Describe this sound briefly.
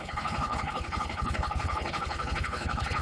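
Tractor engine running steadily, driving the sprayer pump that agitates the fertiliser mix in the tank.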